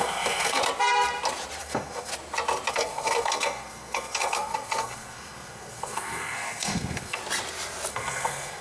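Metal hand tool clinking and knocking against the exhaust and engine parts as an oxygen-sensor wrench is worked toward the sensor. A short horn-like toot about a second in and a heavier clunk near seven seconds in.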